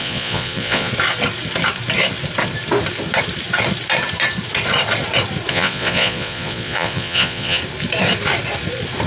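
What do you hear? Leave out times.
Metal spoon stirring and scraping chopped vegetables in a dark wok, with irregular clinks and scrapes against the pan over a steady sizzle of frying.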